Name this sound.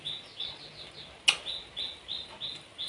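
bird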